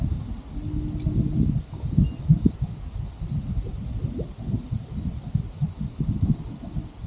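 Wind buffeting the microphone: an uneven low rumble that swells and dips throughout.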